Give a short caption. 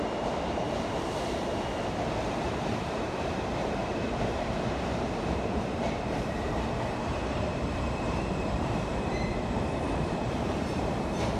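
New York City subway train rolling into the station past the platform, a loud steady rumble of steel wheels on rail with some clacking.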